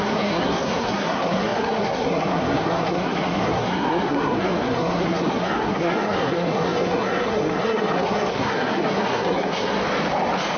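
Nagoya Higashiyama Line 5050-series subway train pulling out and accelerating past the platform. Its traction motors whine in several tones that climb in pitch as it gathers speed, over a steady rumble of wheels on rail.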